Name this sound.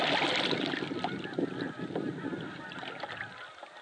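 goose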